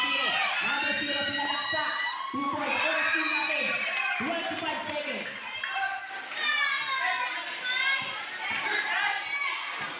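A crowd of spectators, many of them children, shouting and cheering over one another, loud and without a break.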